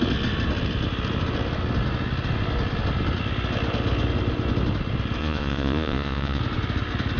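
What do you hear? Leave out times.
Two-stroke 125 cc motocross bike engine (KTM SX 125) running at low, fairly steady revs while ridden slowly.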